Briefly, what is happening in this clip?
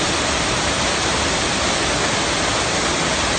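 A small woodland stream's waterfall, its water rushing in a steady hiss.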